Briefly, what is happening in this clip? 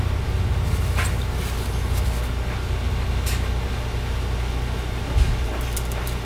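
Soap loaf being cut into bars on a wooden wire soap cutter: irregular short knocks and clacks as the loaf is slid along the board and the cutter comes down, over a steady low hum.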